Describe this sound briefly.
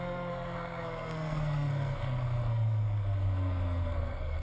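A motorcycle engine running on a winding mountain descent, its note rising and falling slowly as the throttle is opened and closed through the bends, over steady road and wind noise.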